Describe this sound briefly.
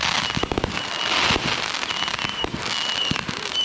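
Consumer aerial firework cakes firing in quick succession: a dense string of launch thumps, bangs and crackling star bursts. A steady high-pitched whine runs faintly underneath.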